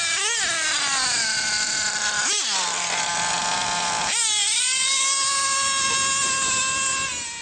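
Stage 1 JPX .28 two-stroke nitro engine in a Mugen MBX5T truggy, running at high revs with a high-pitched whine. Its pitch swoops down and back up about three times as the throttle is lifted and reapplied, then holds high and fades near the end as the truck pulls away.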